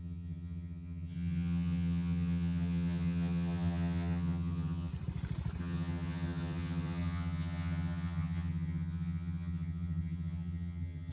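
Small youth ATV engine running as the quad is ridden, its pitch rising and dropping a few times.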